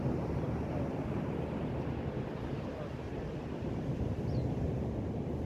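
Steady rush of ocean surf and wind on an open beach, an even wash of noise with no distinct events.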